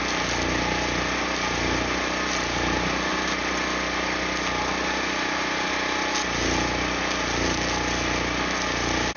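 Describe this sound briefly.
Stick-welding arc crackling steadily as a bead is run with a rod electrode along a steel purlin joint, over a steady engine hum underneath.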